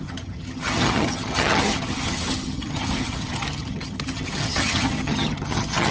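Tent fabric rustling and swishing as the tent's last outer layer is handled and fitted, with louder swishes about one and a half seconds in and near the end, over a steady low hum.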